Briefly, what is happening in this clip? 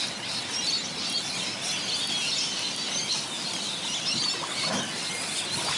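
Birds chirping on and off.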